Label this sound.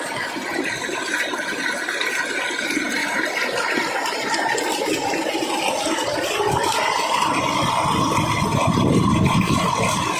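pouring water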